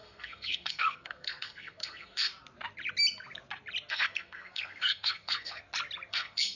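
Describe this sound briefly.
A budgerigar and a blue-and-gold macaw chattering at each other: an unbroken stream of short chirps and squawks.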